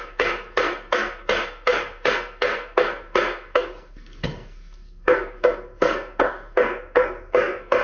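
Mallet tapping rapidly and evenly on the pistons of a 5.3 L LS V8 block to line them up, about three taps a second, each with a short metallic ring. The taps pause with one lone tap a little past the middle, then carry on.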